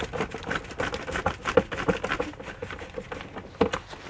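A Phillips screw being turned in by hand with a screwdriver into a bracket on veneered particle board: a rapid, irregular run of small clicks and scrapes, with faint squeaks.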